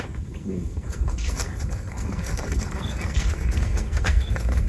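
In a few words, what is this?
horse hooves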